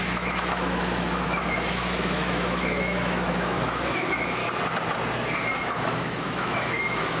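Steady mechanical din of an automated toy assembly line running, with a short high beep every second or so over background chatter; a low hum cuts off about halfway through.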